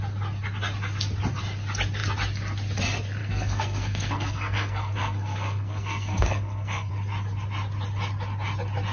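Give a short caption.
Dogs panting.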